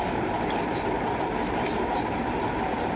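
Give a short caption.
Steady rushing hum of a running electric fan, with faint clicks of hands and food against steel plates.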